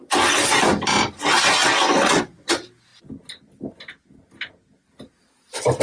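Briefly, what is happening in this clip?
Hand sanding on the edge of a walnut burl veneer panel: a sanding pad rubbing over the wood in several separate passes.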